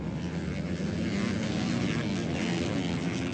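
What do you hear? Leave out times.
Several dirt bike engines running and revving together on the track, their pitches rising and falling across one another.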